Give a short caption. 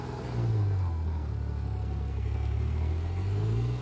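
Massey Ferguson tractor's diesel engine revving up hard and dropping back in about five repeated surges, straining under load to haul a soil-laden trolley through soft dirt where it is stuck.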